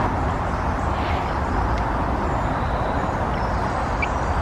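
Steady outdoor background rushing noise, with a few faint, short bird chirps above it.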